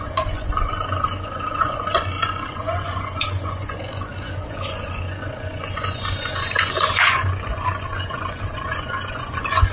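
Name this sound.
handling noise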